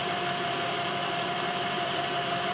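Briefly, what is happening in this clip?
Metal lathe running at about 350 rpm, turning a metal part with a carbide insert tool: a steady machine hum with one clear high tone held throughout.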